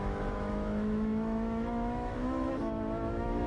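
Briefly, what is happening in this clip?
Ferrari Challenge race car's V8 heard from inside the cockpit, pulling and easing off as the car brakes and accelerates through corners. The pitch falls as it slows, with sudden jumps up at downshifts several times.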